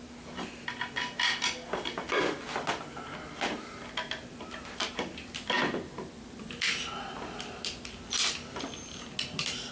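Scattered light knocks and clicks, a second or so apart, from bamboo drawer panels, a screw and a cordless impact driver being handled and set in place; the driver is not running.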